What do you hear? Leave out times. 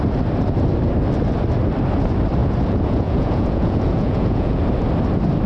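Steady road noise of a car driving at speed, tyre rumble with wind rushing over the microphone.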